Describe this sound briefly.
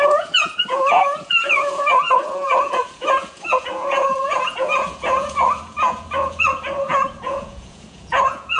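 A pack of beagles baying on a rabbit's trail: many short bays from several hounds overlap in a rapid, dense chorus, the sign that the hounds are running the rabbit's scent.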